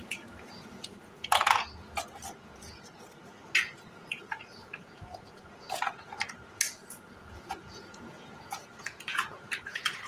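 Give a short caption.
Large plastic building blocks clacking and clicking as they are snapped together and handled, in scattered, irregular knocks.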